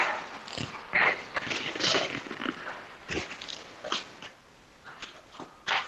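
An animal calling in the background: short cries at the start, about a second in and about two seconds in, followed by scattered faint clicks.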